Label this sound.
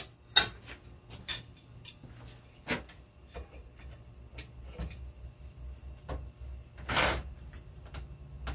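twisting wrench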